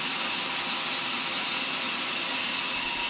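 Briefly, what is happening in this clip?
Band sawmill running steadily, its blade cutting lengthwise through a large mahogany log: an unbroken machine noise that holds the same level throughout.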